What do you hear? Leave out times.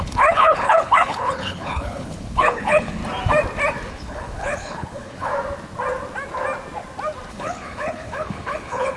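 Kelpie puppies barking while working sheep.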